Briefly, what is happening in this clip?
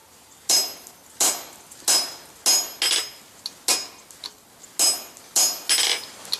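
Hand hammer striking a red-hot square bar of coil-spring steel on an anvil while drawing out an awl.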